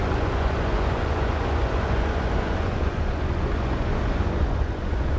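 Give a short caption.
Paramotor engine and propeller running steadily in flight, with heavy wind rumble on the microphone.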